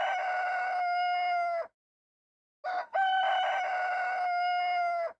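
A rooster crowing twice: two long, loud cock-a-doodle-doo calls about three seconds apart, each ending in a long held note that drops off at the end.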